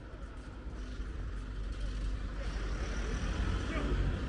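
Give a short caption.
Motor vehicle passing close by on a narrow street.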